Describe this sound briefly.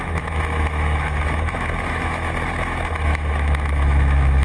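Quad bike engine running steadily while riding.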